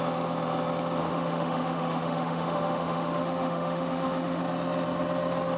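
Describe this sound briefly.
Unimog truck engine running at a steady, unchanging speed as the truck rolls slowly across sand.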